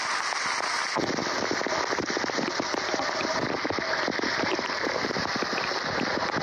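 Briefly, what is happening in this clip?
Heavy thunderstorm rain pelting the wet ground.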